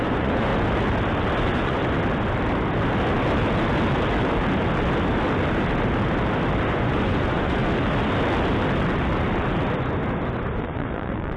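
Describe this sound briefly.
A loud, steady engine running under a heavy rushing noise.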